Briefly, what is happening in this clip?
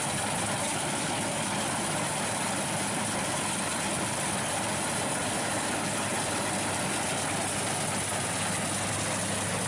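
Kubota DC-95 combine harvester's diesel engine running steadily as it cuts rice: a loud, even engine noise with a constant low hum.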